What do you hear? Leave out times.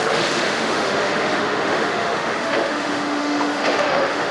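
Diesel engines of wheel loaders and a dump truck running under load, with a few clattering knocks where rock and soil drop into the truck's steel bed.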